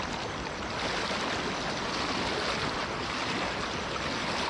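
River water rushing past in a strong current, a steady, even rush of noise; the river is running high after rain.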